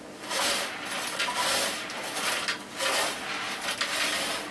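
A long-handled floor tool pushed across the floor in several swishing, scraping strokes, about one a second.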